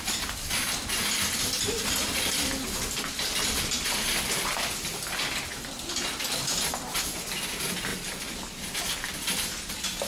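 Clothing rustling and rubbing against a handheld camera's microphone, with scattered knocks and footsteps, while the person carrying it walks.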